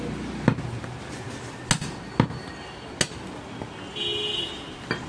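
Butcher's cleaver chopping goat leg meat and bone on a wooden stump chopping block: about five sharp, irregularly spaced chops. A brief high tone sounds about four seconds in.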